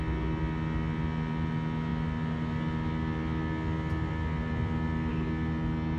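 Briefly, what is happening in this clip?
Jet airliner's turbofan engines running steadily, heard inside the cabin during the climb after takeoff: a constant drone of several steady tones over a rushing noise.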